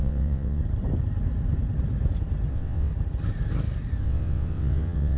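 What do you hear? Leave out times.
2022 Indian Chief Dark Horse's air-cooled Thunderstroke 116 V-twin running while the bike is ridden down the road, heard from the rider's seat under heavy wind noise on the microphone.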